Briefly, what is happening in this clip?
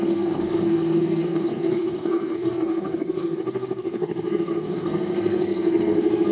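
Metal Master MML 2870 MV benchtop lathe running steadily, its chuck spinning a short tube while the cutter faces the tube's end. Its steady whine holds throughout.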